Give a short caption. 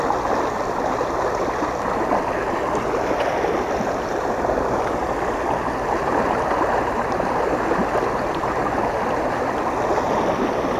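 Water rushing steadily out of a river's water-gate outlet and churning into the river, a constant rush of noise.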